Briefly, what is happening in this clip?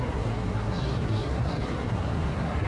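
Steady low rumble of background ambience with several short, faint bird chirps over it.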